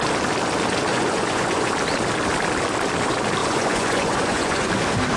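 Volcanic hot-spring pit bubbling with a fast, steady gurgling, the sound said to resemble sparrows.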